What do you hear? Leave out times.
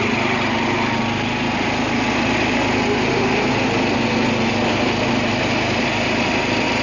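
Small single-cylinder-class engine of an old John Deere riding lawn tractor running steadily under way.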